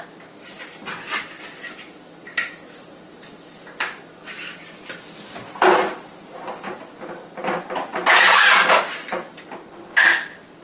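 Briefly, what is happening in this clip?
Hard 3D-printed PLA plastic wing segments being handled and pushed together.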